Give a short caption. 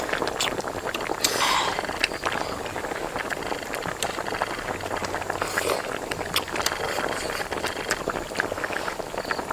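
Soup with boiled duck eggs being eaten from a bowl: slurping and chewing.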